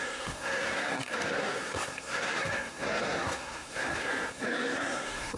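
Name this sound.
breathing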